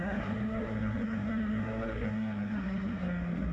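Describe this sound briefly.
Superstox racing stock car engine heard on board at racing speed.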